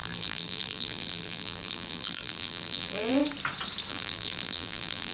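Sliced onion, curry leaves and chillies frying in hot oil in a wok over medium heat, with a steady crackle of small pops around a dollop of chilli paste and soy sauce. A sharp clink about two and a half seconds in.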